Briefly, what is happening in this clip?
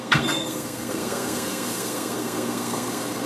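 Commercial kitchen: a steady hum of ventilation under scattered clinks and knocks of metal plates and pans handled on a stainless-steel counter.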